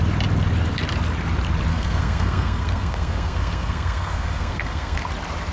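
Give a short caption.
Steady low hum with wind and river-water noise, and a few scattered light clicks.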